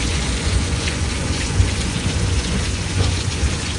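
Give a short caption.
Hail mixed with rain pelting a concrete walk and lawn: a steady, even hiss of falling pellets.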